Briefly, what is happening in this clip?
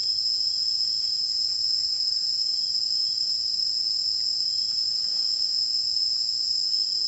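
Loud insect chorus: a continuous, shrill high-pitched drone that holds steady without a break.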